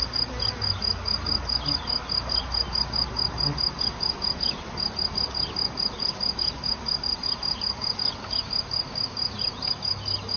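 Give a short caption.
A cricket chirping in a steady run of rapid, evenly spaced, high-pitched pulses. Under it is a faint low hum of honeybees flying at a Warré hive's entrance.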